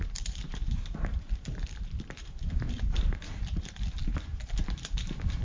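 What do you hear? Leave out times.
Footsteps of someone walking on a paved street, with many irregular clicks and a steady low rumble from the handheld camera moving along.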